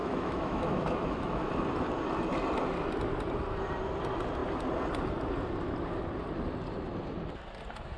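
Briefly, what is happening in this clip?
A Dualtron Thunder electric scooter being ridden, heard as steady rushing wind and road noise with a faint, even whine from its hub motors.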